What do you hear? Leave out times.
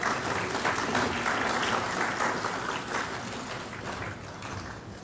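Audience applauding.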